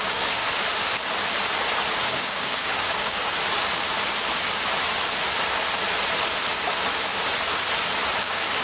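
Rushing water of a waterfall and its river, a steady, even hiss.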